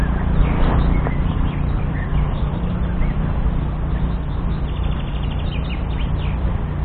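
Wind buffeting the microphone as a steady low rumble, with a few faint bird chirps, mostly in the second half.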